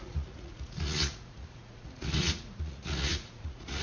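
Kitchen knife slicing down through an onion onto a plastic cutting board. Four short cuts about a second apart, starting about a second in: the parallel cuts for dicing the onion.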